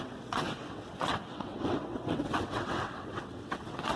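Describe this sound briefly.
Hands scooping, squeezing and raking crushed dry cement and gravel in a plastic tub: gritty crunching and rustling with sharp clicks of grains.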